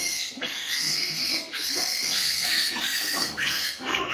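A piglet a few days old squealing loudly in long, shrill squeals with brief breaks: the distress squeal of a piglet being caught and held.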